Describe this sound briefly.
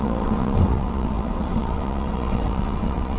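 Steady road and engine noise heard inside a car's cabin while cruising at highway speed.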